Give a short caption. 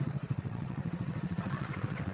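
Motorcycle engine running steadily, a dense even train of firing pulses with a low, deep note.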